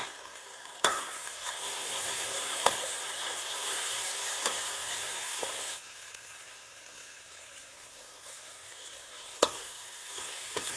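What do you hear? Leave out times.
Chicken stir-frying in a hot pan: steady sizzling, with the spatula clicking and scraping against the pan now and then.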